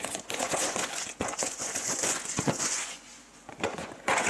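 A sealed box of trading cards being opened by hand: plastic wrapping crinkling and tearing, with cardboard flaps rustling and clicking. The sound eases off briefly about three and a half seconds in.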